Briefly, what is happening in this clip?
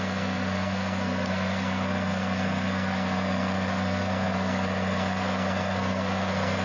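John Deere 4630 tractor's turbocharged six-cylinder diesel running steadily under load while pulling a 12-row corn planter, growing louder as the tractor approaches.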